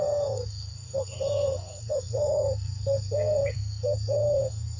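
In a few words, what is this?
dove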